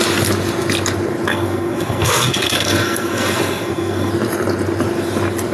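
Drinking from a plastic water bottle: a short rustle of handling and sipping about two seconds in, with faint clicks around it.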